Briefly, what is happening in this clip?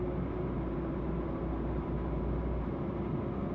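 Mercedes-Benz Conecto CNG city bus heard from inside the cabin, its Mercedes-Benz M 936 G turbocharged six-cylinder gas engine and cooling fan running loudly while driving.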